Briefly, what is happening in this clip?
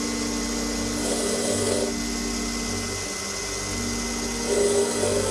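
Proxxon PD 250/e mini lathe running, its tool cutting a chromoly steel part while the compound slide is fed by hand.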